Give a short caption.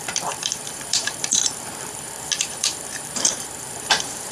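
Plastic Lego bricks clicking as they are handled and pressed onto the build.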